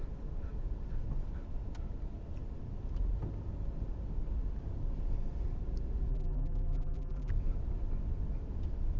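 Ford F-150 pickup creeping along a rough bush trail, heard from inside the cab: a steady low rumble of engine and tyres, with scattered small clicks and knocks.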